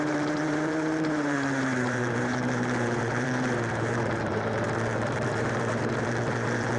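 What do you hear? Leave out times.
Dirt bike engine running under way.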